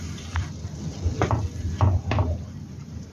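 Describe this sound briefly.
A spatula scraping and knocking against a pan as it stirs minced pork simmering in its own released water.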